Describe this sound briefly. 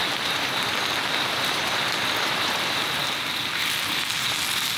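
Corn kernels sizzling in hot oil in a cast-iron skillet, a steady hiss that starts as the corn goes into the pan, mixed with rain falling on the shelter.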